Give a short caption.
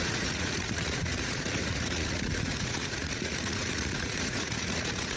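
Ground fountain firework spraying sparks: a steady hissing spray with a few louder pops scattered through it.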